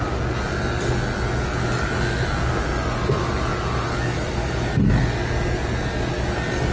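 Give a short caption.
Electric dog grooming clipper buzzing steadily as it shaves a chow's coat, with a higher whine that wavers in pitch through the first two-thirds. Three short knocks break in.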